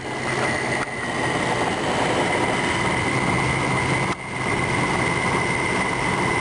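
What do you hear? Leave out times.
Fedders A6X06F2A 6,000 BTU window air conditioner running with its compressor and high-speed fan on: a steady blowing hum with a thin, steady high whine. The whine is the fan motor, which still howls a little even after being oiled.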